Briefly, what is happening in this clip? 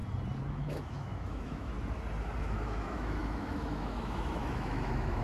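A car driving past on the street.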